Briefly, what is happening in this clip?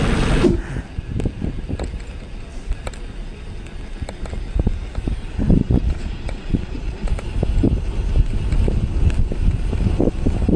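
Wind buffeting an action camera's microphone on a bicycle moving at speed, with low road rumble.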